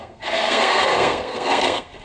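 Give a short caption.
A tool working on the nut of a rear sway bar link under a Subaru Forester.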